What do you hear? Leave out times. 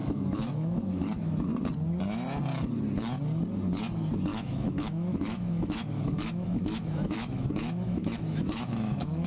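Modified car engines revved hard again and again, the pitch rising and falling, with rapid crackling and popping from the exhausts. Flames from the tailpipes show unburnt fuel igniting in the exhaust.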